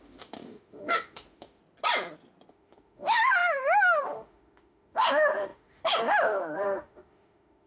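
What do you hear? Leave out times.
Siberian husky–Alaskan malamute puppy vocalizing. It gives a few short huffs.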